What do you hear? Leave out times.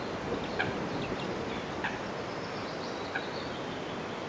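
White-tailed eagle tearing at prey on its stick nest.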